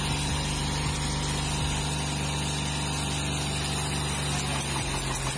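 Tractor diesel engine running steadily at low revs, an even hum with no change in pace.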